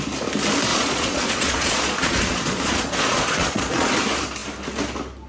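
Gift packaging being handled: paper and foil wrapping rustling and crinkling, with light clicks and knocks as a box is unpacked. The sound breaks off briefly just before the end.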